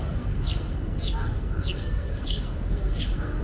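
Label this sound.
bird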